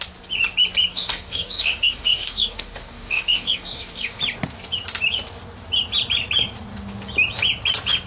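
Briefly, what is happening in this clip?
Young chickens peeping, in repeated clusters of short high chirps all through, with occasional light clicks.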